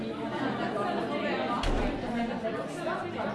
neoscenes: Field Gallery opening
Jodi meets Kim.
Berlin, Germany, 1 June 2008